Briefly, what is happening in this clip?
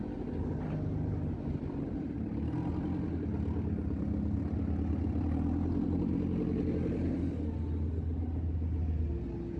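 Diesel engines of heavy earthmoving machinery, a backhoe loader and a wheeled excavator, running while they work, a steady low drone that swells and eases.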